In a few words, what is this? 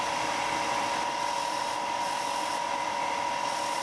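belt sander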